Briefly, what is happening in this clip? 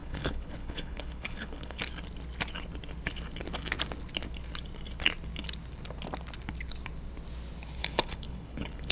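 Close-up biting and chewing of a chocolate-coated fondant chocolat cake, with many short wet mouth clicks throughout.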